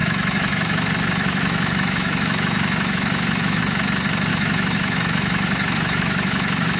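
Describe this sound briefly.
Mercedes-Benz B-Class four-cylinder CDI diesel engines idling steadily, recorded under the open bonnet: one engine.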